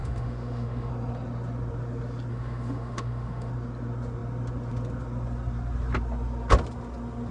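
Refrigerator running with a steady electrical hum while its door is open and bottles are handled. A single loud knock comes near the end, and the hum falls away just after.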